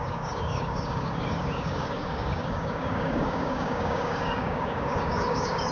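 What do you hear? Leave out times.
Small birds chirping and twittering over a steady low background hum.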